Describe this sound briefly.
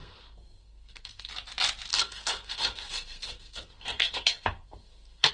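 Serrated knife sawing through the crusty bread top of a large burger in a run of scraping strokes, with several sharp knocks in between.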